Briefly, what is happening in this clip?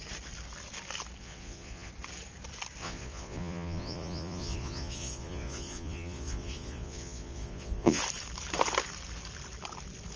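Gritty, porous grey blocks crumbled and handled over a tub of muddy water.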